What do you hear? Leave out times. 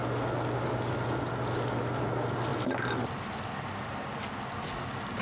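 Rice cake making work: scattered knocks and clatter of utensils and dishes on hard surfaces.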